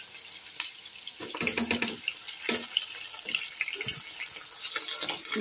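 Sliced onions sizzling in hot oil in a non-stick pan, a steady hiss with the scattered knocks and scrapes of a wooden spatula stirring them.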